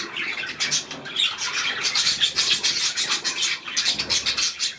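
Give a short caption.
A flock of budgerigars chattering and warbling without pause, a dense mix of rapid chirps and squawks.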